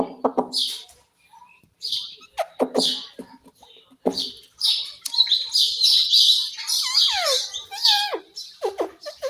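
Indian ringneck parakeet chirping and chattering in a string of short calls with brief gaps, including a few falling whistles around the middle.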